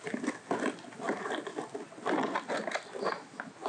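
Rustling and crinkling of the black plastic fabric flaps and cord ties on a biogas digester's sandbag pouches as they are handled and tied, in irregular short scrapes and taps, with a louder rustle a little past two seconds in.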